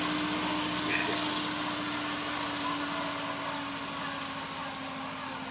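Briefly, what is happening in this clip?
Wheel loader's diesel engine running at a steady pitch as the loader drives off carrying a boulder in its bucket, getting gradually quieter as it moves away.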